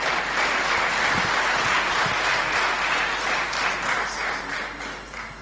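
Audience applauding in a hall, a steady patter of many hands clapping that dies away near the end.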